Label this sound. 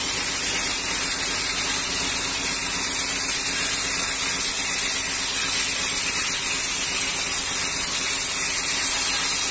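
band saw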